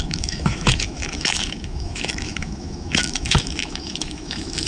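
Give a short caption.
Fishing pliers working on a hard-bodied lure's treble hooks.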